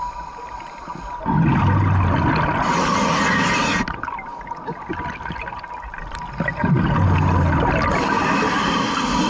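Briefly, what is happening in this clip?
Scuba diver breathing through a regulator underwater.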